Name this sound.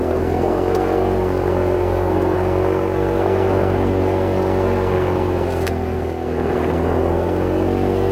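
UTV engine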